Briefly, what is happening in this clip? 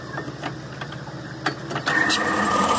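Metal lathe running: a steady mechanical hum from its motor and gearing, with rattling metal clicks.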